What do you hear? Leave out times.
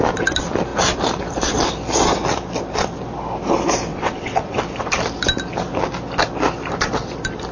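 Close-up eating of raw squid mulhoe: steady chewing and crunching of chewy squid and crisp, ice-cold vegetables, with a handful of louder slurps of the cold broth.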